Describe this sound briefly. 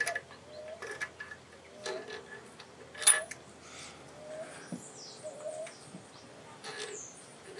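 Scattered clicks from a socket ratchet loosening the cylinder head bolts of a Mitsubishi 6G74 V6 a quarter turn at a time.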